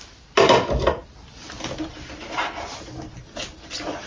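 Plastic cosmetic bottles and tubes handled on a cluttered counter: a sharp knock just over half a second in, then quieter clicks and rustles as a tube is picked up and its cap taken off.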